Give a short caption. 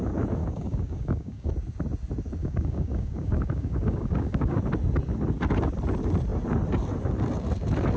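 Wind buffeting the microphone of a camera carried on a moving bicycle: a loud, uneven low rumble of rushing air.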